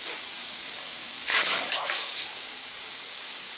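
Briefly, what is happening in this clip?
Makita brad nailer firing two nails in quick succession, sharp snapping shots.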